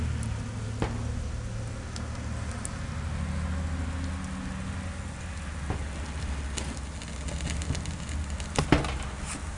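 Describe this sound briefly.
A small TLUD wood-gas stove's pine coals burning under a pot of heating water: a faint steady hiss with a few sharp clicks or pops.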